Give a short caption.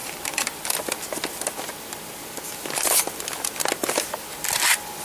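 Mandalorian Assault Transport hard plastic toy ship being handled: scattered clicks, knocks and scrapes of plastic parts, with crinkling rustle.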